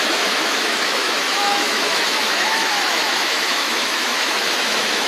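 Floodwater rushing down a street in a fast torrent: a steady, unbroken rushing of churning water.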